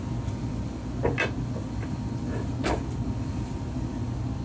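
Cast iron skillet and its lid knocking as the lid is lifted off and the pan is turned over to flip a German pancake onto a plate. There are a few sharp clunks, the loudest about a second in, over a steady low hum.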